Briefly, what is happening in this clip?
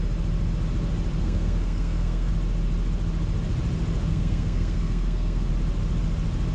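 Helicopter in flight, its rotor and turbine engine running steadily and loudly, with a thin high-pitched tone above the low hum.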